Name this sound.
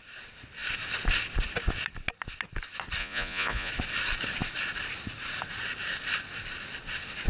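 dog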